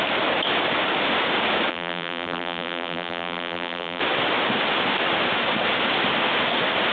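Steady, even hiss with a few faint ticks, one sharper tick about half a second in.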